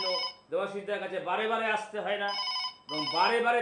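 A telephone ringing in two short trilled bursts, one at the start and one about two and a half seconds in, under a man talking.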